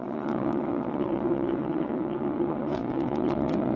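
Steady engine and road noise heard inside a moving car's cabin, swelling a little over the first second and then holding even.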